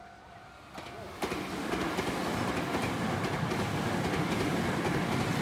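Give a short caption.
Meitetsu electric train passing close by at speed.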